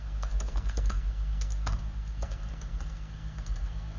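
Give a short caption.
Typing on a computer keyboard.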